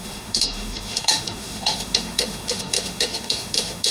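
A run of small sharp clicks and taps, about three to four a second after the first half second, as the dies and snap parts of a hand snap press for KAM snaps are handled and fitted into the press.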